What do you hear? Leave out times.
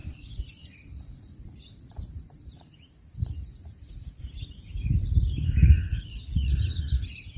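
Small birds chirping busily throughout.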